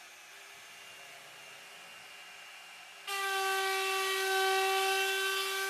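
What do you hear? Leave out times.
A Onefinity Elite CNC router's 1.5 kW air-cooled spindle spins a ¼-inch upcut spiral bit at 24,000 rpm and cuts straight ¼-inch-deep grooves in wood.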